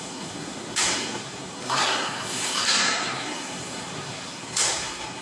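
Two sharp metallic clinks of barbell weight plates during deadlifts, one about half a second in and one near the end. Between them come two short hissing bursts.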